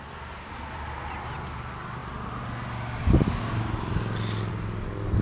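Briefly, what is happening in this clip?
Domestic hens clucking close by, with a low steady hum underneath.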